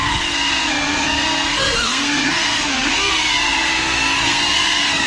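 Cinewhoop FPV drone (GEPRC CineLog35) with its brushless motors and ducted propellers whining steadily. The pitch swings up and back down sharply with throttle about one and a half seconds in, and again about three seconds in.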